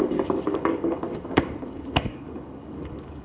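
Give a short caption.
A cat batting a hard ball toy across a woven mat.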